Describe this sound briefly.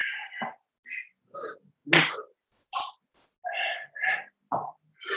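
Sharp, hissing breath exhalations timed with punches during shadow-boxing: a quick, irregular string of short bursts, some in fast pairs, with silence between them.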